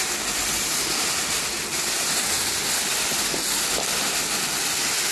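Thin plastic bag crinkling and rustling as it is handled and shaken over scraps, a dense run of small crackles.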